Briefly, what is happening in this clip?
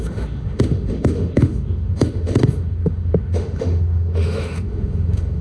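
Rubber mallet tapping paving blocks down into a sand bed.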